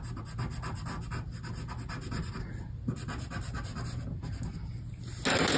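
Pastel pencil scratching on watercolour paper in many short, fine strokes, with a brief louder burst of noise near the end.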